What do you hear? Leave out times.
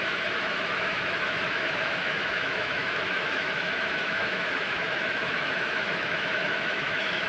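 Needle loom webbing machines running at high speed, a steady dense mechanical din with a constant whine in it.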